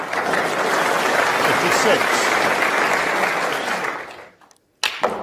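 Snooker crowd applauding, a dense steady clatter of clapping with some voices mixed in; it fades away a little past the middle and cuts off, followed by a brief sharp sound near the end.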